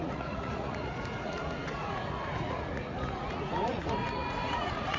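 Spectators in a track stadium shouting and cheering during a relay race: many overlapping distant voices, with long held calls, growing a little louder near the end.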